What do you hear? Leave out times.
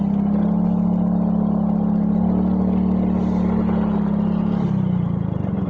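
Motorcycle engine running steadily at speed.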